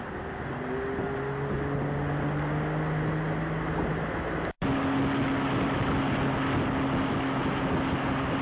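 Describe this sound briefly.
Motorboat engine speeding up.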